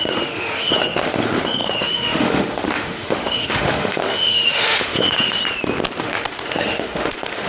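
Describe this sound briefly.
A firework cake (box) going off.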